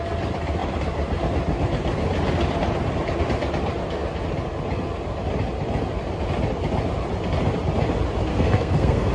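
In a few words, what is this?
passenger train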